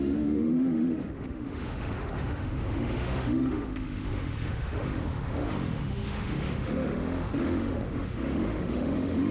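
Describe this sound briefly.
Motocross bike engine heard close up from onboard, revving up and falling back over and over as it is ridden hard around a dirt track and shifted through the gears.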